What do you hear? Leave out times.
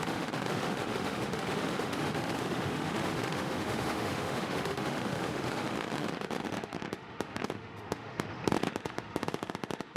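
Fireworks finale: a dense, continuous barrage of aerial shell bursts and crackling.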